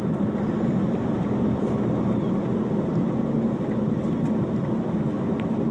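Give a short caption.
Steady road and engine noise inside a moving car's cabin.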